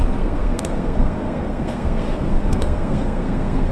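A few sharp clicks of a computer mouse, some in quick pairs, over a faint low hum.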